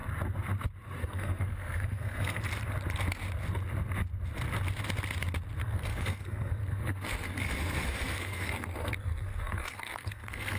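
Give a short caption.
Breaking surf and rushing whitewater heard through a board-mounted GoPro's waterproof housing, with a heavy low rumble of wind and water buffeting the camera and splashes washing over the lens.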